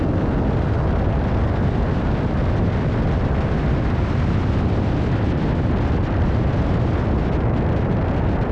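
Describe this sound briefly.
Twin-turbo Coyote 5.0 V8 Mustang under hard acceleration at highway speed, its engine running together with heavy wind rush over the camera in a loud, steady roar.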